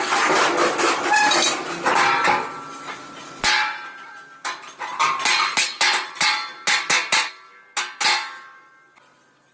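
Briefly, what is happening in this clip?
Irregular metal clanks and hammer strikes on steel, each ringing briefly.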